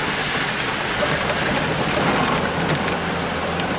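Off-road vehicle driving along a wet dirt trail, heard from inside the cab: a steady engine hum under a wash of tyre and water noise, with a few light knocks and a louder surge of splashing noise a little over halfway through.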